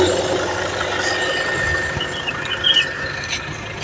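A car engine idling quietly and steadily, with a motor scooter that has just passed fading away at the start.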